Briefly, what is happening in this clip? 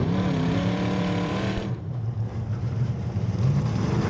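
Demolition derby car engines revving hard up and down again and again, over a constant din of engine and tyre noise.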